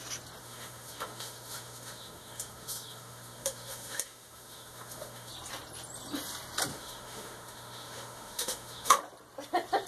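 Knife work and handling on a large catfish on a cleaning board: scattered soft scrapes and clicks over a steady low hum. About nine seconds in there is a loud knock, then a quick run of short pitched sounds.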